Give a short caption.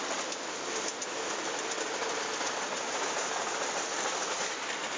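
Steady forge-shop machinery noise, an even hiss and rumble, with a few light metallic clanks. No hammer blows.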